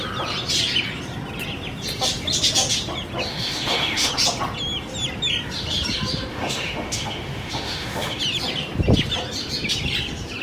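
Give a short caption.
A flock of broiler chicks about nine days old peeping, with many short high calls overlapping.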